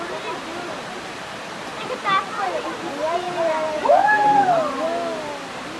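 Zoo visitors' voices chattering over a steady rushing background noise. One voice rises and falls loudly about three and a half seconds in.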